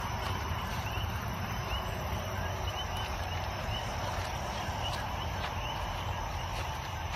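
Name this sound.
bird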